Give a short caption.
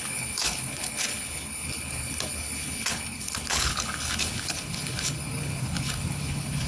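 Scattered sharp clicks and crackles as a ripe seed cucumber is sliced with a knife and pried open by hand on a plastic sheet.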